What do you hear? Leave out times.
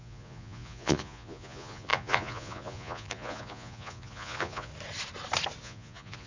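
Paper rustling and pages turning as a large book is handled and leafed through, with a few knocks and sharp page flicks.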